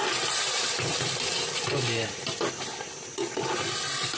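Slotted metal ladle stirring chicken and potato pieces in a metal pot over a gas flame, the meat sizzling in the juices it has released after salting. Several sharp clicks come as the ladle knocks against the pot.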